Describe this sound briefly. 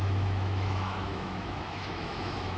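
ALCO diesel locomotive 4490 running into the platform at low speed.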